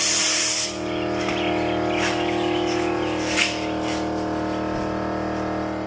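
Compressed-air paint spray gun hissing as it sprays. It stops after about a second and a half, gives two short blasts, and starts again just before the end. A steady hum runs underneath.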